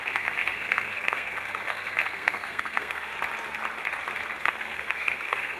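Crowd applauding, many hands clapping in a dense, continuous patter.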